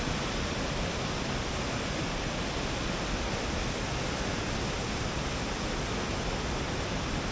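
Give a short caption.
Ryuzu Falls, a cascading waterfall in heavy flow: water rushing steadily and loudly with no break or change.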